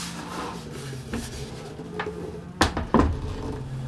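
Wooden tweed amp cabinet of a 1957 Fender Deluxe being turned around and set down on a wooden chair, with handling rustle and two sharp knocks about three seconds in as the cabinet bumps the seat. A faint steady low hum runs underneath.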